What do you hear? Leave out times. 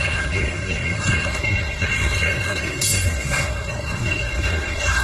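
A long freight train of tank cars rolling steadily past, with a deep rumble of wheels on rail.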